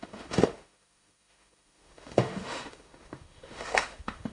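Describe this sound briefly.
Metal toggle latches clicking and birch-plywood boxes knocking against each other as stacked storage boxes are unlatched and lifted apart. It is a string of separate sharp clicks and knocks.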